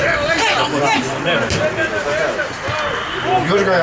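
Footballers and spectators shouting and calling across an open pitch, with one sharp thud of a football being kicked about halfway through.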